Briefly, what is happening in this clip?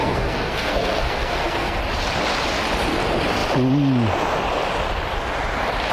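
Small sea waves washing onto a sandy shore, with wind blowing over the microphone as a steady rushing noise.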